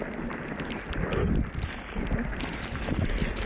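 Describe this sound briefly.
Mountain bike riding down a wet trail: a steady rush of wind on the microphone and tyre noise.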